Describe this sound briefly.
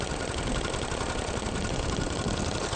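Small outboard engine of an outrigger fishing boat running steadily under way.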